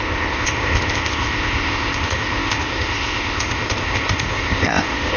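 Computer keyboard keys being typed in an irregular run of clicks.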